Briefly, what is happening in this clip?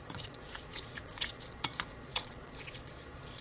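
Wooden chopsticks clicking and scraping against a ceramic bowl while raw sliced beef is mixed with its marinade, garlic and shallot. Irregular small taps throughout.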